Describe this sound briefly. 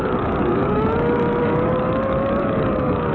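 Electric motor of an FPV aircraft heard over its analog video link: a steady whine that drifts slowly up and down in pitch with the throttle, under a heavy even hiss.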